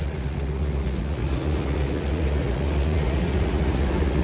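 Ford Mustang Shelby GT500's supercharged V8 rumbling at low speed as the car rolls slowly forward, growing steadily louder as it approaches, inside a concrete parking garage.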